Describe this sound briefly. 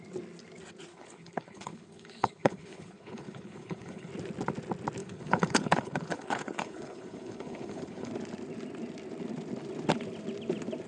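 Mountain bike rolling over dirt and gravel, heard from its handlebar-mounted phone: a steady rumble of the tyres with frequent sharp rattling knocks from the bike and mount jolting over bumps.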